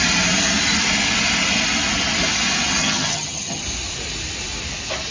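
A standing GWR 2-8-0 tank steam locomotive hissing steam over a low rumble. The hiss cuts off sharply about three seconds in, leaving the low rumble.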